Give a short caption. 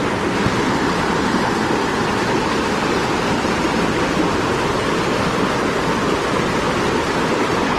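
Creek water rushing over rocks in a small cascade, a loud, steady hiss of running whitewater.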